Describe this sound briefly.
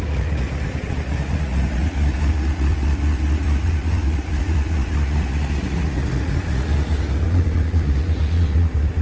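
Honda CBF600N's inline-four engine idling steadily.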